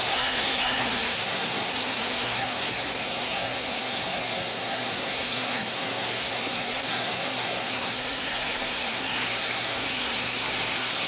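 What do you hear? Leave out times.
Air handling unit blower running: a steady rush of air with a low hum, drawing outside air in through the fully open fresh-air damper.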